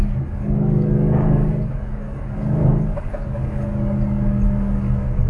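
Car engine and road rumble heard from inside the cabin while driving on a highway, the engine note swelling twice, about a second in and again near three seconds, as the car accelerates.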